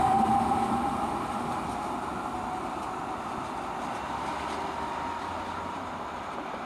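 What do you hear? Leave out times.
Electric multiple unit ELT 205 pulling away from a stop.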